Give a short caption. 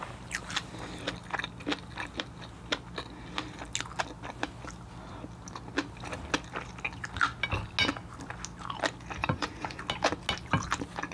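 Close-miked chewing of seafood, with irregular sharp clicks and crunches from mouth and shell. A faint steady low hum runs underneath.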